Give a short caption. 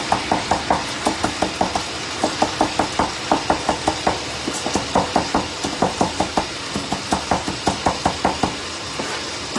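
Large kitchen knife chopping parsley on a wooden cutting board.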